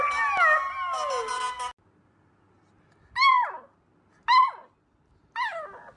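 Golden retriever puppy howling, several wavering pitches overlapping, cut off suddenly about two seconds in. After a short pause, a beagle puppy gives three short yelping barks about a second apart, each falling in pitch.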